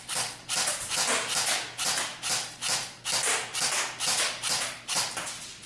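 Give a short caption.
Airsoft electric guns (AEGs) firing.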